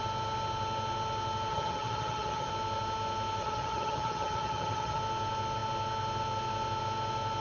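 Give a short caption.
Hoover Ecologic 1300 front-loading washing machine on an empty, dry test spin at high speed, its motor and drum giving a steady whine.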